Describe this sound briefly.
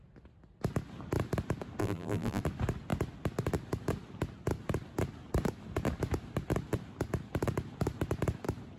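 Fireworks going off: separate loud bangs at irregular intervals, each trailing off in a rumble.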